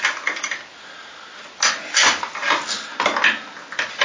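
Small clicks and knocks of a plastic shower-rail wall bracket and its screw being worked against the wall while the screw is lined up with its existing hole. There is a cluster of clicks at first, a short pause, then the loudest click about two seconds in and a string of smaller ones.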